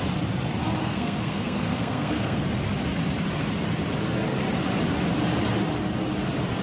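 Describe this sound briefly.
Engines of many demolition derby pickup trucks running and revving at once, a loud, steady din that echoes around a large indoor arena.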